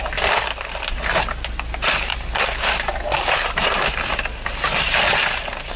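Plastic vapor-barrier sheeting on a crawl space floor crinkling and crackling under a person crawling across it, in irregular crackles.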